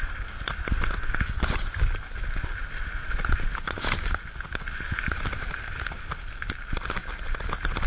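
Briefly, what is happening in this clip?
Mountain bike rolling fast down a gravel and dirt trail: wind buffeting the microphone, tyres crunching over loose stones, and frequent sharp rattles and knocks as the bike bumps over the rough ground.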